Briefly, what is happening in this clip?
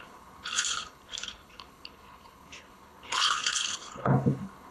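Someone eating crisp homemade pizza: three short crunches of crust.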